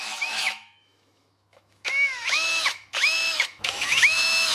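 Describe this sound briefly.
Cordless brushless drill drilling into steel tube, run in short trigger pulses so the motor whine spins up and winds down again and again.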